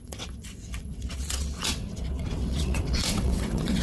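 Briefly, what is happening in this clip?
Hands opening an Apple Watch's cardboard packaging.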